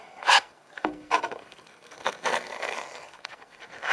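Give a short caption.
Knife blade forced through rigid cured foam mixed with fiberglass resin, grating and scraping in uneven strokes with several sharp cracks as the hard material resists the cut.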